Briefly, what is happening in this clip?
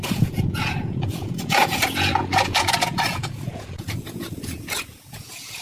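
Manual rail tile cutter working a ceramic tile: gritty scraping and clicks as the scoring wheel runs over the glaze and the tile is snapped.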